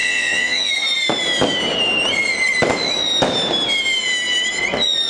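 Daytime fireworks: several whistling shells, each a long, slowly falling whistle that overlaps the next, with sharp cracks going off every second or so.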